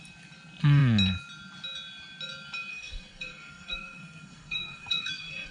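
Several cowbells of grazing cattle clanking on and off at different pitches. About a second in, a brief loud voice-like sound falls in pitch.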